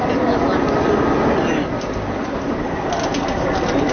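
Overlapping chatter of passengers inside a railcar, over the steady low rumble of the train.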